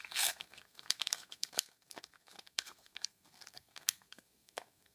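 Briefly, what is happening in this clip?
A 1985 Garbage Pail Kids wax pack being torn open.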